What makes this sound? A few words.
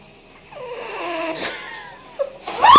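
laughter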